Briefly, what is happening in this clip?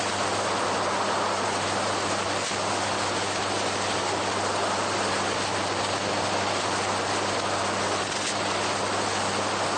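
Gyroplane engine and propeller droning steadily in cruise flight, a constant low hum under a heavy rush of wind noise.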